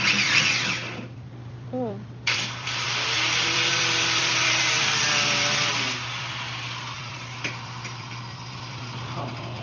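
Angle grinder cutting into a Mustang's rear bumper valance in two passes: a short cut of about a second and a half, a pause, then a longer cut of about three and a half seconds with the motor's whine under the grinding noise. After that the grinder stops.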